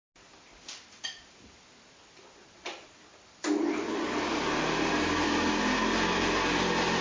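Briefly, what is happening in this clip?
Hoover Senior 6525C vintage upright vacuum cleaner: a few clicks.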